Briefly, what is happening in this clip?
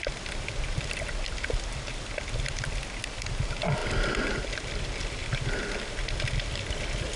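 Shallow-water underwater ambience as heard through a camera's waterproof housing.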